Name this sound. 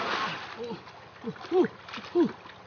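water splash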